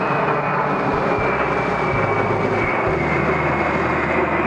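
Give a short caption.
Ilyushin Il-76 four-engine jet transport passing low overhead with its landing gear down: loud, steady jet engine noise with a high whine that slowly falls in pitch.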